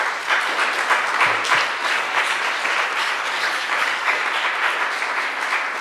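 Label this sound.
audience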